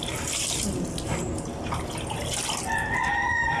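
Water splashing and sloshing as clothes are hand-washed and wrung over a basin. Near the end a rooster crows, one long call that is the loudest sound.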